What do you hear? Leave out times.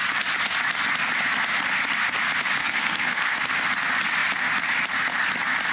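A group of seated aikido students applauding.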